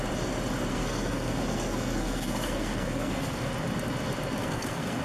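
A pot of fish broth simmering on a stove burner: a steady rushing noise with a low hum, with a few faint ticks near the end.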